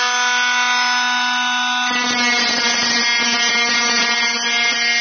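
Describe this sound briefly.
Dremel rotary tool with a cutoff wheel running at a steady high whine.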